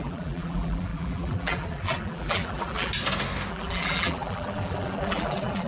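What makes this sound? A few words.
engine hoist work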